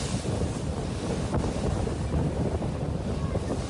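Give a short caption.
Wind buffeting the microphone over the steady wash of water past a moving boat.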